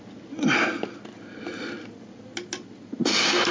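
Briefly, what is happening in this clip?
Scattered handling sounds: a few short rustles and light clicks.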